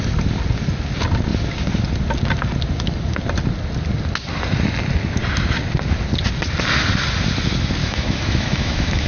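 Wood campfire crackling under a low steady rumble, with scattered sharp clicks and knocks as clams are set on the wire grill over it; the loudest click comes about four seconds in.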